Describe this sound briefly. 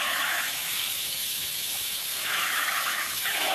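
Water jetting from a hand-held garden-hose spray nozzle onto muddy plastic toy trucks: a loud, steady hiss whose spatter changes as the jet moves over the toys and the wet floor.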